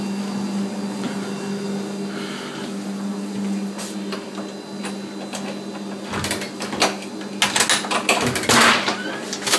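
A steady low electrical hum, with a quick run of sharp clicks and knocks over the last three seconds.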